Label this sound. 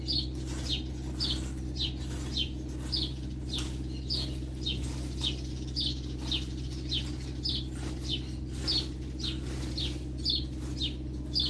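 rake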